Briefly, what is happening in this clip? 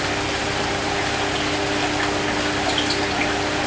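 Reef aquarium water trickling and splashing steadily, with small scattered drips and a steady low hum underneath.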